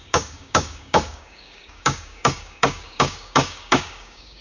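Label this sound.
saw and hatchet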